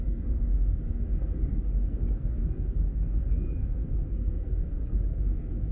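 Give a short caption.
Steady low rumble of an airliner in flight, heard from inside the cabin: engine and airflow noise with no breaks.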